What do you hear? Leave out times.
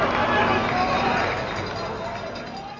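Many overlapping shouting voices of rugby players and onlookers around a maul and scrum, with no single voice standing out.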